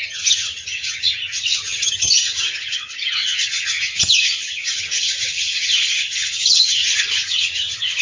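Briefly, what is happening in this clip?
A flock of lovebirds chattering with many overlapping high chirping calls.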